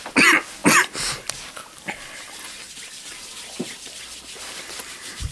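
Two short, wordless vocal sounds about half a second apart from a person reacting to a mouthful of Carolina Reaper hot sauce, followed by a quiet room with a few faint clicks.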